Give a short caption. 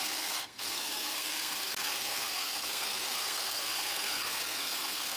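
High-pressure sewer jetter spraying water through its hose nozzle to flush a blocked drain line, a loud steady hiss.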